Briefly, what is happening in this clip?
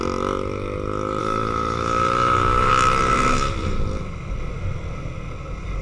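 Motorcycle engine running while riding.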